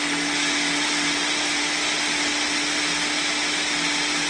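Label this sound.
blender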